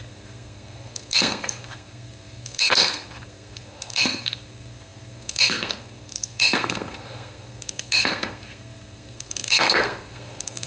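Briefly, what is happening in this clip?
Mosaic nippers snapping a strip of tile into little squares.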